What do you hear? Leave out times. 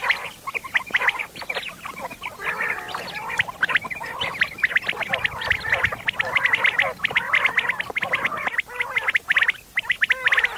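Common quail calling over and over in quick succession.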